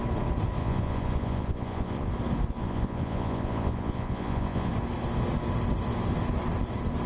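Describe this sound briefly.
Steady engine drone and road noise from a vehicle driving at an even speed, with a constant hum and no changes in pace.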